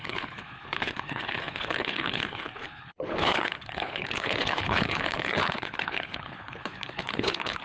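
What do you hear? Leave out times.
Plastic snack packets crinkling and rustling as they are handled and lifted out of a cardboard box.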